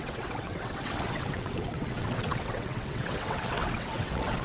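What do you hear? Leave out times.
Small sea waves lapping at the shore: a steady rushing noise with faint scattered splashes.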